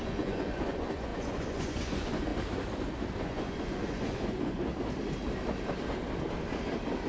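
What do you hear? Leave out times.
Freight train cars rolling steadily past at close range: a continuous rumble and rattle of boxcars and refrigerated boxcars.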